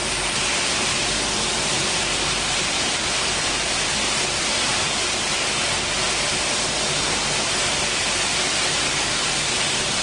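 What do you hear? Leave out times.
Pet-food extrusion production line running: a steady, even noise of motors, fans and blowers, with a faint steady hum in it.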